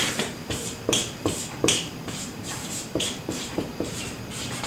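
A marker writing on a whiteboard: a string of short strokes and taps, about three a second, as the letters are drawn.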